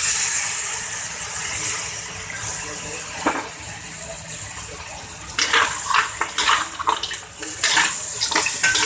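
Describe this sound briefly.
Crab pieces frying in a wok with a steady sizzle.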